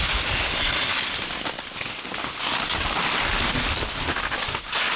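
Wind buffeting the microphone outdoors: a steady noisy rush with gusty low rumbles, strongest at the start and again about three and a half seconds in.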